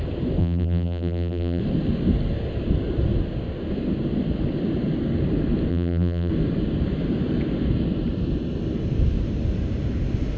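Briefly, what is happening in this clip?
Wind buffeting the microphone over a steady rush of moving river water, in uneven gusts.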